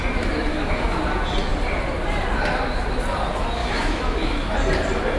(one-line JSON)
{"title": "Laoximen Station, Shanghai - walk in the Station", "date": "2013-12-01 13:00:00", "description": "Walking into the station from the ground, Then towards the platform waiting for the train, Binaural recordings, Zoom H6+ Soundman OKM II", "latitude": "31.22", "longitude": "121.48", "altitude": "13", "timezone": "Asia/Shanghai"}